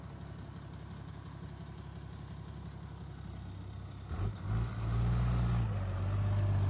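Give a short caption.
Diesel engine of an IHC 956 XL tractor running.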